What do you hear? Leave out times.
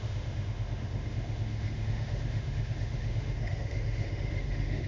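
1979 Ford Bronco's V8 engine idling steadily, warmed up to operating temperature.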